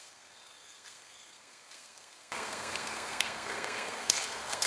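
Outdoor yard ambience: quiet at first with two faint high chirps, then, about halfway through, a louder steady rustling hiss of wind and dry fallen leaves with a few sharp crackles.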